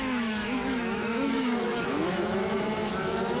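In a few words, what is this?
motorcycle engine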